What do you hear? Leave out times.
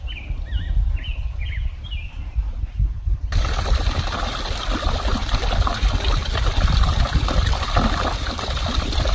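Small birds chirp over a low rumble.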